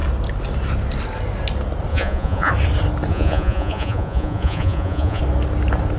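Close-up eating sounds of rice and omelette curry eaten by hand: chewing and small mouth clicks and smacks, with one sharper, louder click about two and a half seconds in, over a steady low hum.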